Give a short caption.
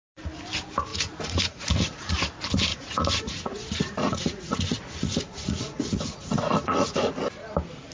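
Garlic cloves being crushed on a flat stone grinding slab (shil) with a hand-held stone roller (nora).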